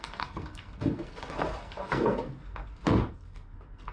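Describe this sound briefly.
Irregular crunching and scuffing, like footsteps over loose debris, with scattered knocks.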